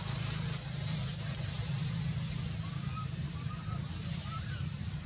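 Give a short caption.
Newborn macaque crying.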